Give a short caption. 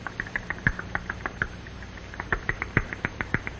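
Barn owl chicks squeaking as they beg for food.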